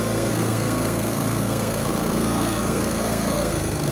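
Small outboard motor running steadily, pushing an open boat along the creek; about three and a half seconds in its pitch drops.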